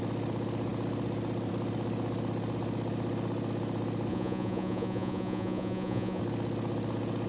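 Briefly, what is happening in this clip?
Light aircraft's piston engine and propeller droning steadily, heard from inside the cabin in cruising flight.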